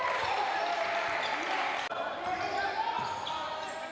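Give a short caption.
A basketball being dribbled on a hardwood gym floor, with indistinct voices of players and onlookers going on almost throughout, in the reverberant sound of a large gym.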